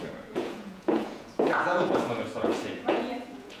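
High-heeled footsteps knocking on a wooden floor, about two steps a second, with low voices in the room.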